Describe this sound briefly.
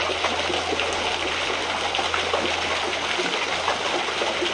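Shallow canyon stream running steadily.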